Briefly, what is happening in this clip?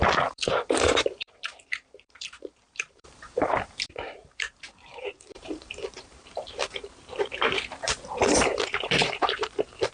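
Close-miked eating of spicy soft-tofu jjolmyeon noodle soup: wet chewing throughout.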